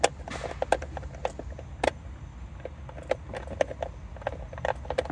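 Scattered light clicks and taps at irregular spacing, from small fuel pump parts being handled and fitted by hand, over a low steady hum.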